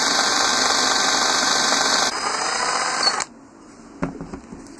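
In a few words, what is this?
power drill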